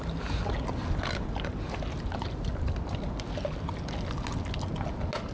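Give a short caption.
Two dogs, a Doberman and a German shepherd mix, eating raw meat and kibble from stainless steel bowls. Chewing and biting, with irregular sharp clicks and knocks, over a steady low rumble.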